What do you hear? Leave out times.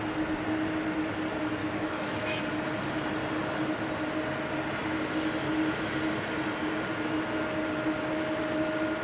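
Boeing 747-400D's four jet engines at taxi power, heard from a distance: a steady rushing drone with a held low hum and a fainter, higher whine.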